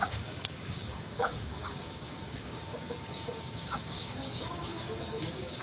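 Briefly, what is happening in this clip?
Domestic chickens clucking and calling.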